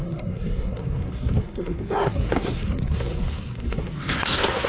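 A boat motor hums steadily, with a short burst of hissing noise about four seconds in.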